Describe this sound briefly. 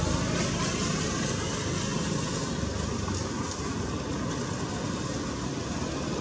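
Steady engine noise of motor traffic.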